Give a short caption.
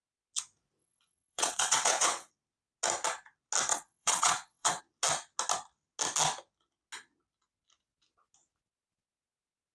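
Clear sticky tape being pulled off the roll of a Sellotape desk dispenser.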